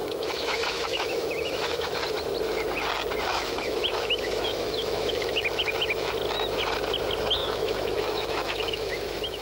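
Newborn woodrat pups in a grass nest giving many short, high squeaks, with light rustling of dry grass.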